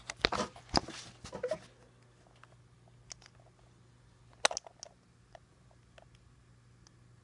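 Bumps and rustling from a handheld camera being moved about during the first two seconds, then scattered sharp clicks, the loudest just under five seconds in, over a low steady hum.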